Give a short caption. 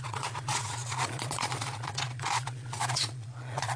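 Cardstock paper rustling and crinkling in the hands as it is rolled and pressed into a cone, with irregular sharp crinkles, over a steady low hum.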